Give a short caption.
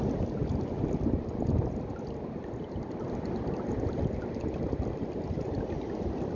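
Stream water running steadily through a small gold-panning sluice over its Dream Mat vortex matting, washing the fed sand through.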